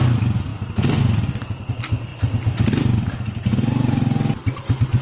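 Motorcycle engine running unevenly at low revs. About four and a half seconds in it settles into an idle with distinct pulses, about seven a second.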